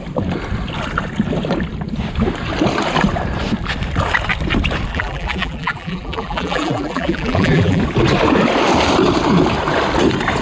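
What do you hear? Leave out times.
Water lapping and slapping against a jet ski's hull, with wind buffeting the microphone.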